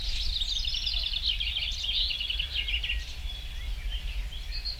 out of Chickerell and into countryside
spring, birds, Chickerell
Dorset, UK, 10 April